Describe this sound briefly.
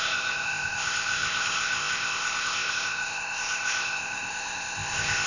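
Flexible-shaft rotary tool switched on, spinning up to a steady high whine.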